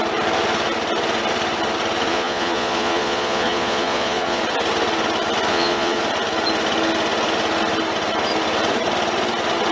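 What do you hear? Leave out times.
Snapper LT11 garden tractor's engine running steadily while the tractor drives along.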